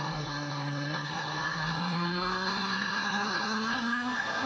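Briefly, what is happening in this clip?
Sportbike engine at racing speed.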